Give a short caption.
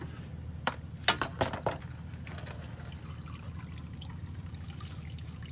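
Used engine oil pouring and dripping from a spin-on oil filter as it is unscrewed by hand.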